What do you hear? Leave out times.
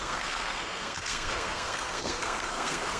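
Cross-country skis gliding over groomed snow with a steady scraping hiss, broken by short crisp crunches of ski strides and pole plants at an uneven rhythm.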